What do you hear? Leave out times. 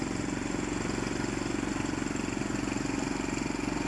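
Mardyke miniature-railway Hymek D7031 locomotive running along its track with a steady engine sound.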